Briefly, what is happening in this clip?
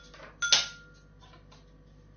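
Metal kitchen utensils handled over a bowl: a few light clicks.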